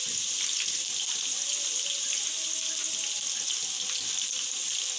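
Sliced onions frying in hot oil in a karahi: a steady sizzle with fine crackles.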